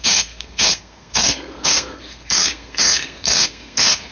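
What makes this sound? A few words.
spray paint can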